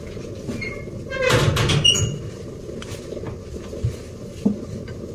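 Rolling pin working paratha dough on a board, with a brief squeaky clatter about one and a half seconds in and a few light knocks later, over a steady low hum.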